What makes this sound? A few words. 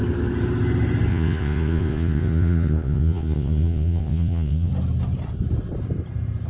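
4WD engine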